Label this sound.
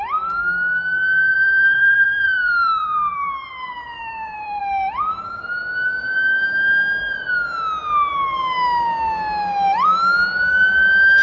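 siren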